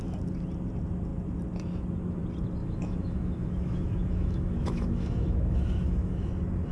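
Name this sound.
engine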